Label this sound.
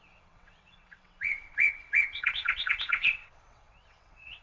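bird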